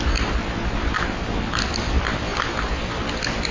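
Snow crunching in a run of irregular short crunches, a few a second, over a low rumble.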